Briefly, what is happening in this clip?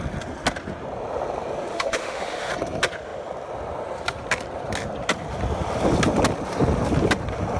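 Skateboard wheels rolling on concrete, broken by many sharp clacks and knocks of the board hitting the ground.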